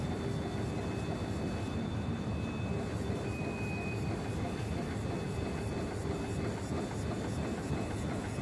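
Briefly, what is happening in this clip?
Plastic bag making machine running at production speed: a steady mechanical hiss and whine with a fast, even clicking from its repeating cycle.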